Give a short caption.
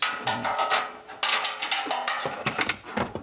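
Cordless ratchet running in several short bursts on exhaust fasteners under a car.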